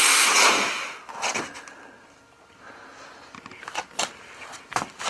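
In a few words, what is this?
compressed air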